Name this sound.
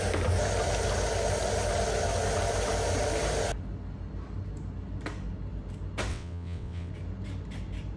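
tap water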